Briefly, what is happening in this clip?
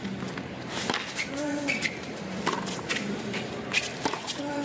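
Tennis rally on a hard court.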